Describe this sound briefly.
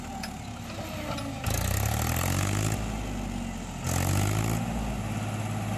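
Mahindra 265 DI tractor's three-cylinder diesel engine running, its speed raised and eased several times as the hydraulic lift tips a loaded trailer.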